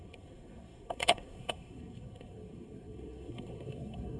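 Low rumble of wind on the microphone of a camera mounted on an airsoft rifle. A little over a second in come three sharp clicks, the middle one loudest.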